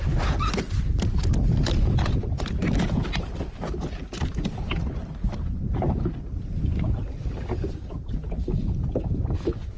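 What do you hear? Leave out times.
Water slapping irregularly against the hull of a drifting Sea-Doo Fish Pro.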